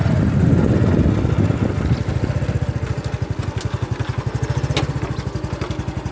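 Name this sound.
motorcycle engine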